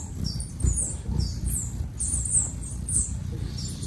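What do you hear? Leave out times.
Red-billed streamertail hummingbirds calling with sharp, high, quickly falling chips, repeated through.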